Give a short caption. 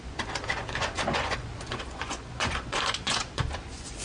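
Kitchen prep sounds: irregular sharp clicks and knocks of a knife on a plastic cutting board, and of mushrooms and onion pieces being set into a parchment-lined air fryer basket.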